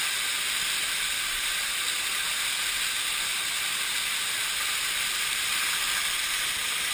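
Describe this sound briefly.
Whitewater river rapids rushing steadily over boulders, a continuous hiss of churning water.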